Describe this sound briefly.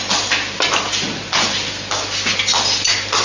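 Cutlery and dishes clinking.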